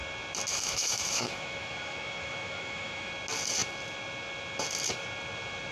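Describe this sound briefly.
Stick (arc) welding on thin 1x1 galvanized steel tube, the arc crackling and hissing in stop-start bursts: three longer bursts early on.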